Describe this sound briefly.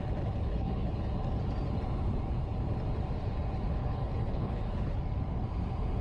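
Steady wind rush over the microphone mixed with the tyre noise of a road bike rolling fast downhill on tarmac.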